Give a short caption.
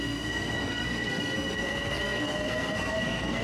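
Metro-North electric multiple-unit train accelerating away.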